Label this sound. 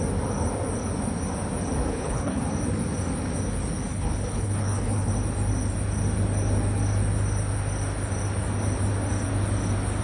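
jet airliner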